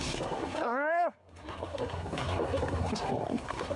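Garbage truck engine running in a slushy street, with a brief call from a voice about a second in. After that comes the wet sloshing of feet and dog paws through slush and standing water, over low traffic rumble.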